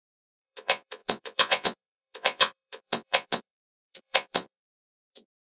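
Small magnetic balls snapping together, making sharp clicks. The clicks come in three quick runs over about four seconds, with a single last click near the end.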